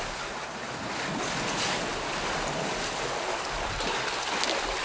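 Wind buffeting the microphone outdoors: a steady rushing noise with a low rumble underneath.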